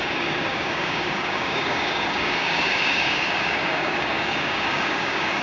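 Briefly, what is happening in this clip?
Jet engines of a taxiing Airbus A320-family airliner at low taxi thrust.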